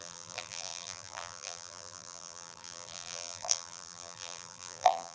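Curry liquid of canned-fish water, onion and garlic simmering in a wok on a gas burner: a faint steady sizzle with a few scattered small pops, the loudest about five seconds in.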